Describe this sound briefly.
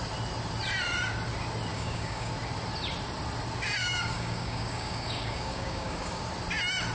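Red junglefowl hen calling: a few scattered single calls.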